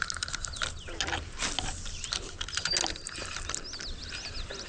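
Fishing reel cranked to bring in line: a run of irregular mechanical clicks from the reel's gears. Birds chirp faintly near the end.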